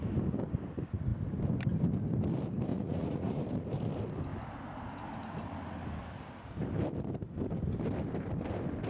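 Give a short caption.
Heavy wind buffeting the microphone.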